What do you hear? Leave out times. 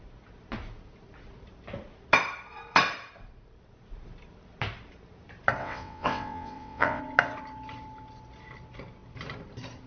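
Wooden spoon knocking and scraping against a stainless steel wok while cauliflower rice is stirred.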